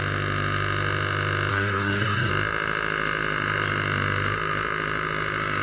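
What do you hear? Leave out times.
Sumitomo SH75 mini excavator's diesel engine running steadily as it digs.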